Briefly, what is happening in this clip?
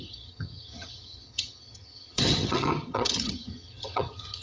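Metal clicks and knocks from a ratchet wrench being worked on the injector pipe fittings of a Nissan RD28 diesel injection pump.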